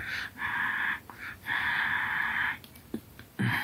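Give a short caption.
A person breathing close to the microphone: a run of irregular breaths.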